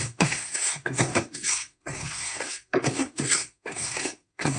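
Wire hand whisk folding thick cake batter in a plastic bowl: a run of short scraping swishes against the bowl, about two strokes a second.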